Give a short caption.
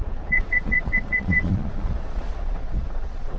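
Maruti Ignis running, heard from inside the cabin, with its reverse parking sensor beeping a single high tone: three quick beeps.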